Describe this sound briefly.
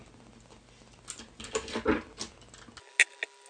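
Light clicks and taps as a plastic push-button control station and its wires are handled and a small screwdriver works its terminal screws.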